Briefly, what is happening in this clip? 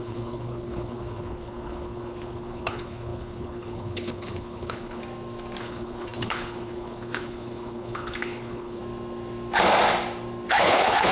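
Classic Army M15 airsoft electric gun firing on full auto, its gearbox cycling rapidly.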